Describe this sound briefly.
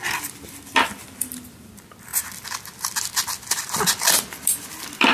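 Tissue paper crinkling and tearing as a wrapped box is turned over and unwrapped.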